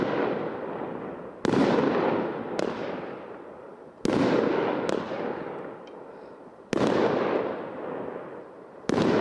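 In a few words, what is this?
firework cake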